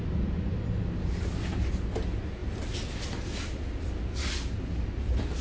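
Steady low rumble of a moving passenger train heard from inside the car, with several short hissing swishes and a sharp click along the way, the loudest swish about four seconds in.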